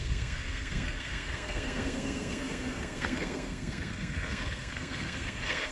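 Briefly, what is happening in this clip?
Mountain bike riding down a dirt downhill trail: a steady rumble of wind and tyres with the bike rattling, and a few sharper knocks along the way.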